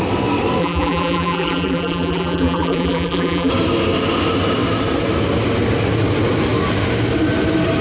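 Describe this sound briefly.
Red DB Regio Bombardier Talent 2 electric multiple unit accelerating past the platform. The traction motors give a whine that rises in pitch over the steady rumble of the wheels on the rails.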